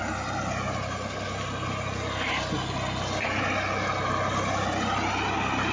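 Tractor engine running steadily as the tractor works a flooded rice paddy, a constant low hum. A single sharp click about halfway through.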